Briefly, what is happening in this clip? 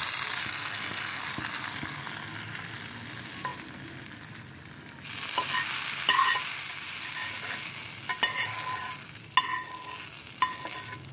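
Hot tadka oil sizzling as it is poured onto boiled chana dal. The hiss fades.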